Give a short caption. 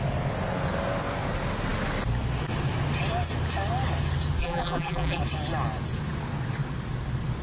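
Car road noise heard from inside the cabin while driving through town traffic: a steady low engine and tyre rumble.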